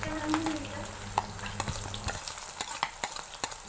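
Sliced onion and green chillies sizzling as they fry in hot oil in a metal kadai, stirred with a spatula that scrapes and clicks against the pan.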